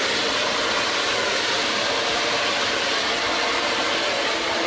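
CHI handheld hair dryer with a pik comb attachment blowing steadily at a constant speed, without a break.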